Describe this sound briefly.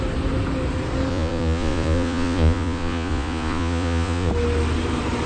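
Komatsu excavator's diesel engine running steadily under hydraulic load: a low drone with a humming tone whose pitch shifts slightly now and then.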